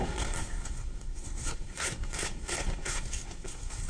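A deck of oracle cards being shuffled by hand: an irregular run of quick clicks and slaps of card against card, several a second.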